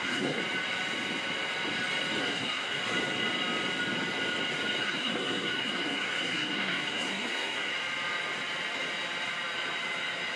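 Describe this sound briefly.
Empty steel-train wagons rolling past, wheels rumbling with a steady high-pitched squeal in several tones held throughout.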